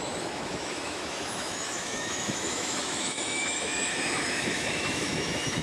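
Turbine helicopter running: a steady rush of engine and rotor noise with a high turbine whine that rises slowly in pitch.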